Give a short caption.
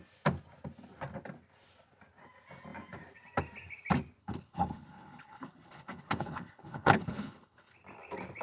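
Hard plastic trunk side trim being pressed and knocked back into place by hand: an irregular run of knocks, taps and clip snaps.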